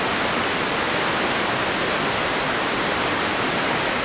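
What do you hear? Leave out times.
Crystal River white water pouring over the falls, a steady, unbroken rush.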